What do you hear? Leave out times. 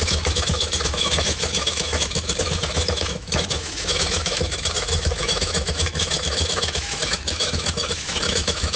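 Knife blade scraping rapidly down a block of hard clear ice, shaving it into fine flakes.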